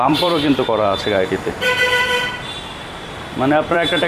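A vehicle horn sounds once, a short steady toot of about half a second, about two seconds in, between bursts of a man talking.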